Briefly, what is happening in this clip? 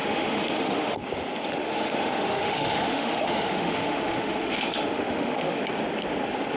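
Steady rush of small sea waves lapping around a wading angler, with wind.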